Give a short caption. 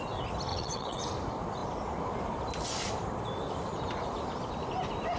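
Steady outdoor background noise with small birds chirping now and then, and a brief click late on.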